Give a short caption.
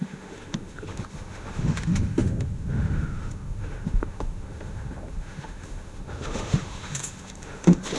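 Water splashing beside a small fishing boat in two long bursts, with scattered knocks and a low rumble.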